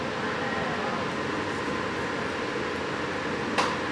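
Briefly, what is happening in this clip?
Steady, even hum of air-handling equipment running in an enclosed hydroponic growing room.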